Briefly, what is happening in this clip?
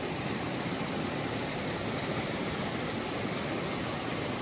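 A rain-swollen, muddy stream rushing and churning in white water over pitted rocks: a steady, unbroken rush.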